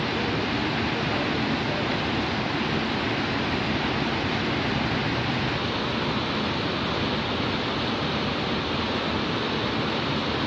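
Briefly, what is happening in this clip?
Steady rushing of white water as a river pours over a rocky waterfall.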